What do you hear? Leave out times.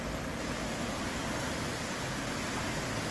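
Floodwater covering a street, with cars driving through it and throwing up spray: a steady wash of water noise.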